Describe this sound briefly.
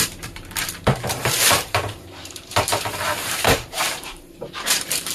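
Parchment paper rustling and crinkling in irregular strokes as hands pat and shift a sheet of rolled-out dough on a baking sheet.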